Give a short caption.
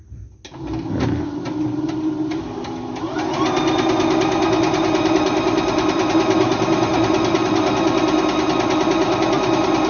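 CNY E960 computerised sewing/embroidery machine sewing a decorative stitch.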